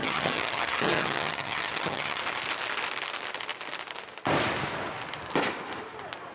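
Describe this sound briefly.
Aerial fireworks shells bursting overhead, a series of sharp booms at irregular intervals.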